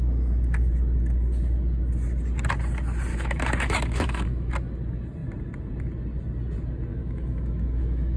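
Plastic blister packs and cardboard of Hot Wheels cards rustling and crinkling as they are handled in their shipping box, in two bursts (about two and a half seconds in and again near the end), over a steady low hum.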